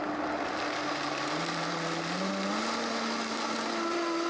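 High-powered countertop blender running at high speed, puréeing a green marinade of peppers, herbs and capers. The motor note steps up in pitch a couple of times about one to three seconds in.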